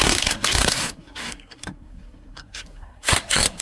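Cordless DeWalt 20V brushless compact impact wrench hammering in short bursts as it backs out rusty seat-mounting bolts: a burst of about a second at the start, a brief one just after, and another near the end.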